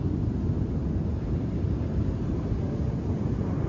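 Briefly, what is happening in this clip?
Heavy ocean surf breaking on a sand beach, a steady roar with wind rumbling on the microphone.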